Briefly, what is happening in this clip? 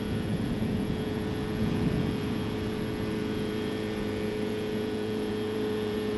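Steady industrial hum of an isobutanol plant's machinery.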